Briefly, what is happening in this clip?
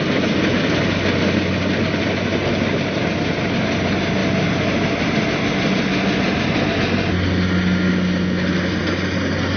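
Kubota rice combine harvester running in the field as it cuts rice, a steady engine and machinery drone.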